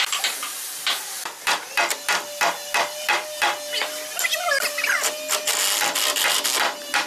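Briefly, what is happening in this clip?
Hammer striking a wooden block against a wooden cabinet frame in quick bursts of several knocks, driving the partitions and joints tight.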